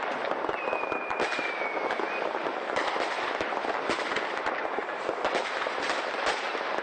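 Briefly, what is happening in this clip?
Dense, continuous crackling and banging of many consumer fireworks and firecrackers set off all across a town.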